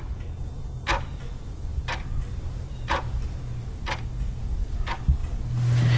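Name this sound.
ticking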